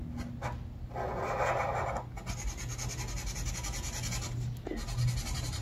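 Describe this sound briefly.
Sharpie permanent marker's felt tip stroking across paper as stripes are filled in with black ink, faint.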